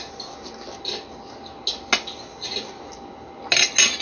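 Metal forks and spoons clinking against plates as they are handled: a few scattered clinks, then a quick cluster of loud clinks near the end.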